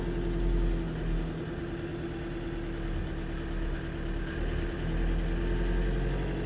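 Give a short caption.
2005 Ford Transit's diesel engine running smoothly as the van drives, heard from inside the cab.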